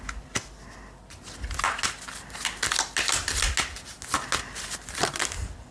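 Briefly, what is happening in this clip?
Oracle cards being shuffled and handled by hand: a few scattered crisp clicks.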